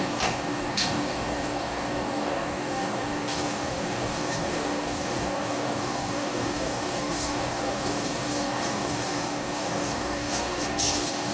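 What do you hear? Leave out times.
Light, intermittent scraping of a thin metal dental hand instrument against the walls of an access cavity in a plastic typodont tooth, smoothing the walls and clearing wax, over a steady background hum.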